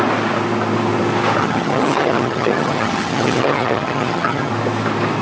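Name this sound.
boat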